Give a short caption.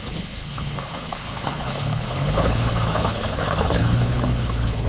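A Suzuki car's engine running at idle.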